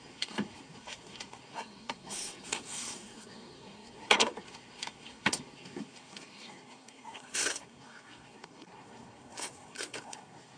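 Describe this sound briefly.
Coriander seeds being stirred as they dry-roast in a nonstick frying pan with a silicone spatula: a dry rustling and scraping of the seeds over the pan.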